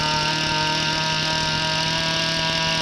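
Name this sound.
brush cutter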